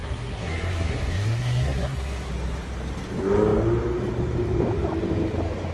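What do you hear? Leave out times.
A Ferrari 488's twin-turbo V8 accelerating and revving.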